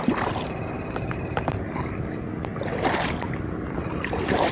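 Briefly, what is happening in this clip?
Footsteps wading and sloshing through shallow water and grass, with scattered faint clicks.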